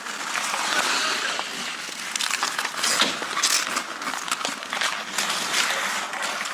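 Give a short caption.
Ice hockey play on an outdoor rink: skate blades scraping across the ice, with frequent sharp clacks of sticks on the puck and boards, and indistinct players' voices.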